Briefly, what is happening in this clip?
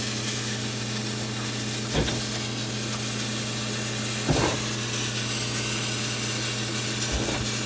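Steady low hum and hiss.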